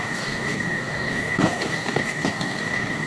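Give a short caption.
Crickets chirring steadily in one high, even tone, with scattered soft scuffs and taps from a puppy scrambling after a soccer ball and mouthing it on grass and paving.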